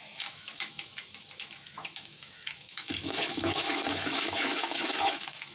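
Hot sesame oil sizzling and crackling in a kadai during tempering, with mustard seeds, curry leaves and asafoetida frying in it. The sizzle swells louder about two and a half seconds in and drops back near the end.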